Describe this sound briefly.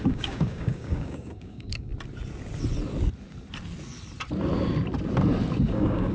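Fishing kayak under way: water churning along the hull, with small knocks and clicks from the boat.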